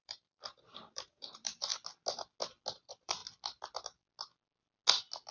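Typing on a computer keyboard: irregular key clicks, several a second, with a short pause about four and a half seconds in before a last few keystrokes.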